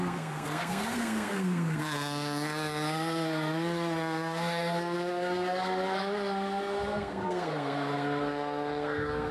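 Citroën Saxo 1600 race car's four-cylinder engine revving hard under full throttle through the gears. The note falls at a gear change about two seconds in and again near the end, and holds high and rises slowly in between.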